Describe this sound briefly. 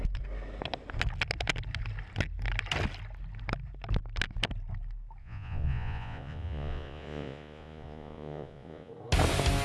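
Water sloshing and splashing close to a GoPro in a floating mount at the shoreline.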